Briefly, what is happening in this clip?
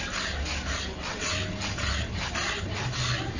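A metal ladle stirs thick dal tadka in a metal pan, scraping the bottom in repeated strokes.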